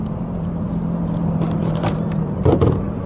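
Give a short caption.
A few sharp knocks and clicks of fishing gear being handled in a plastic tackle crate with PVC rod holders.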